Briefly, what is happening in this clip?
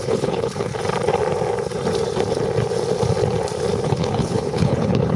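Steady rush of river rapids, with wind buffeting the microphone in the low end.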